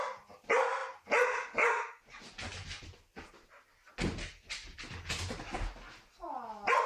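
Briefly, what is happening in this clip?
An excited dog barking at a pig ornament.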